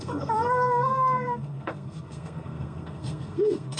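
A cat meowing: one long meow starting about half a second in, then a short, louder call near the end. Light clinks of dishes and cutlery sound in between.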